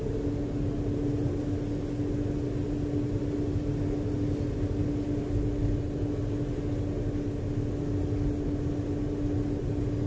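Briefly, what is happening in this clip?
Johnston mechanical street sweeper at work, heard from inside its cab: a steady machine drone from the engine and sweeping gear, with a held hum.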